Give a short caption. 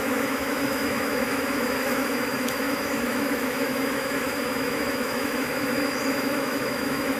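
A mass of Asian honey bees (Apis cerana) buzzing steadily as a hand digs through their nest cluster: a dense, unbroken hum.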